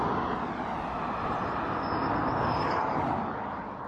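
Cars passing close by at speed on a two-lane road: a rushing tyre and engine noise that swells as each car goes past and eases off near the end.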